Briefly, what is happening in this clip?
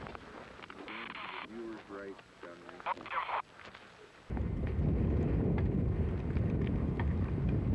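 Wind buffeting the camera microphone.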